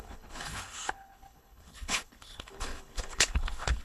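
A few sharp knocks and light rubbing as an aluminum keyboard is handled and its wrist rest is slid into the groove along its front edge, then set down on the desk. The sharpest knock comes about three and a half seconds in.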